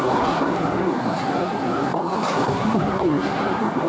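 Ice hockey play on an indoor rink: a steady wash of skates on the ice and arena noise, broken by two sharp clacks, the louder one about two seconds in and another about a second later.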